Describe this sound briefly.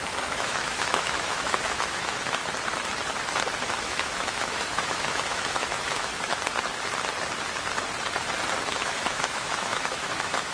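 Steady, heavy rain falling on a surface, a dense hiss of countless small drop impacts that holds even throughout.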